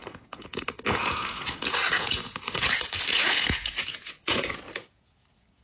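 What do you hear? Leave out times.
Clear plastic packaging tray crinkling and crackling as an action figure is pulled free of it by hand, with a few sharp snaps of the plastic.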